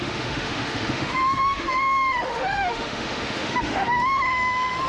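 Honda XR100R's single-cylinder four-stroke engine running at low speed while the bike splashes through shallow rushing water over rocks. Two long, steady high-pitched tones sound over it, one about a second in and another about three and a half seconds in, the first falling off at its end.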